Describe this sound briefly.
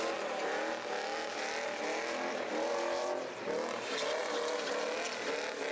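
Cars drifting: engines revving up and down in a constantly wavering pitch, with tyre squeal.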